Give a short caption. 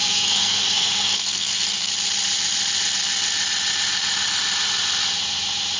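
Scattered light clicks and knocks of an aluminium bevel jig and a steel C-clamp being handled.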